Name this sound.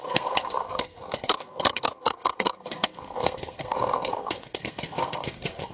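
paintball marker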